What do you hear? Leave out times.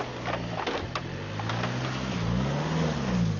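Isuzu D-Max 4WD's diesel engine working at low revs on a steep off-road climb, the revs rising and falling several times. Scattered knocks and scrapes come from the underbody striking the ground; the front bash plate takes a hit.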